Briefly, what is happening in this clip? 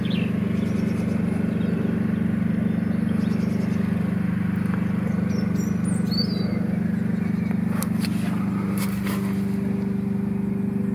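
An engine idling steadily, with short bird chirps over it several times.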